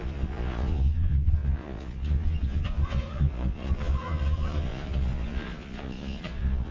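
Mountain bike ridden fast down a dirt trail: a steady rush of wind buffeting the microphone over tyres rolling on dirt, with scattered knocks and rattles from the bike.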